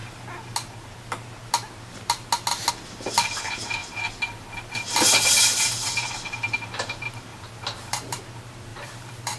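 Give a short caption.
Irregular plastic clicks, taps and rattles from a baby's Evenflo activity center as the baby slaps and fiddles with its toys.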